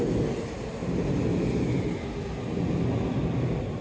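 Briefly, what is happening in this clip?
Electric commuter train on the Tokyu Toyoko Line running in along the platform.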